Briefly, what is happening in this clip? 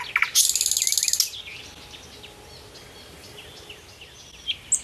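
Common nightingale singing: three loud, varied phrases of repeated whistled notes, quick down-slurred notes and dry rattling trills, with short pauses between them.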